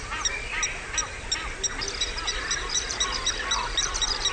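Wetland bird chorus: one bird calling repeatedly with short arching notes, over a dense scatter of quick high chirps and peeps.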